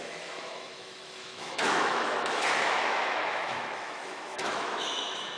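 Squash rally: sharp cracks of the ball off the rackets and the court walls, each ringing on in the court, a few times about a second apart. Near the end comes a high squeak of court shoes on the wooden floor.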